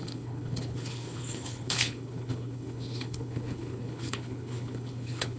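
Clear plastic clothes hangers clicking and scraping on a metal clothes rail as shirts are pushed aside one by one: a few separate sharp clicks, the loudest about two seconds in.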